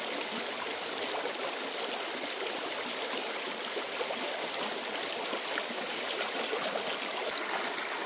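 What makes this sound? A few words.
stream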